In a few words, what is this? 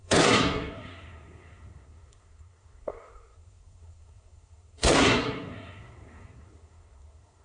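rifle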